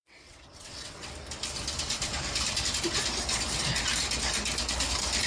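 Dense, rapid high-pitched clicking that fades in from silence and grows steadily louder, over a faint low rumble.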